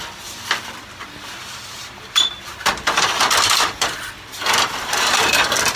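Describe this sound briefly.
Aluminium ladder being handled and pulled through a roof opening.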